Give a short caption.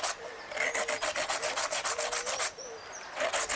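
A carrot being grated by hand on a flat metal grater.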